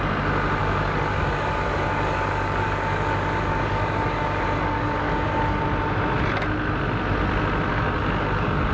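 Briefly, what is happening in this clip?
Kubota MX5400 tractor's four-cylinder diesel engine running steadily while it works its front-loader pallet forks.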